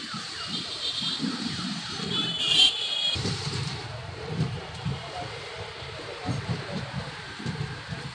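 Running noise of a train coach moving slowly along the rails: an uneven low rumble from the wheels and coach. A brief high squeal about two and a half seconds in is the loudest moment.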